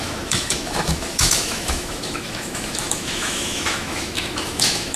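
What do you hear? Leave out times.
Computer mouse clicks and keyboard keystrokes: scattered, irregular sharp clicks.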